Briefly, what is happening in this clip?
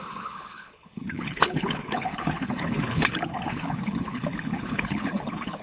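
Scuba diver breathing through a regulator underwater.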